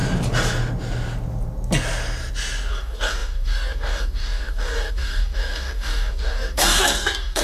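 A person coughing repeatedly, harsh and rasping, with ragged breaths between coughs, over a low steady drone.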